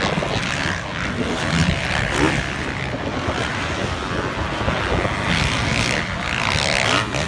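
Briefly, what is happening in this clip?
Several motocross bikes racing on a dirt track, their engines running hard at high revs.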